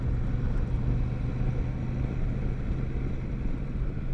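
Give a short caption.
Royal Enfield Super Meteor 650's parallel-twin engine running on the move, with wind noise on the microphone.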